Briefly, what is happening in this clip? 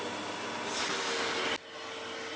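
Upright vacuum cleaner running steadily on a rug.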